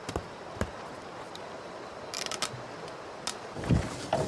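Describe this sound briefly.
Machete chopping into sapling wood.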